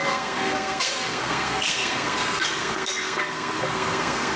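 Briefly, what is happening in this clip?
Metal clinks and knocks from a loaded barbell and its plates during squat reps, about a dozen short sharp hits at irregular intervals, over a steady hum.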